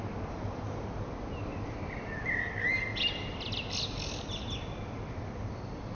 Berlin: Vermessungspunkt Friedel- / Pflügerstraße - Klangvermessung Kreuzkölln ::: 10.07.2010 ::: 04:33
10 July 2010, 04:33